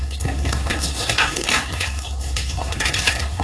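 Hands sloshing and splashing in shallow muddy water while groping for fish, with two sharper splashes about one and one and a half seconds in.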